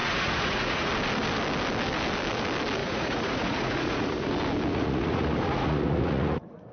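US Navy F/A-18 jet making a loud, steady jet roar as it flies past overhead, cut off abruptly about a second before the end.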